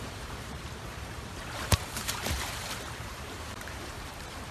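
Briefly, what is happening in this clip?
Pool water splashing and sloshing as a swimmer moves through it.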